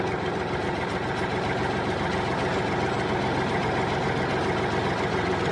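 Tractor engine idling steadily, with a fast, even low knock of its firing strokes.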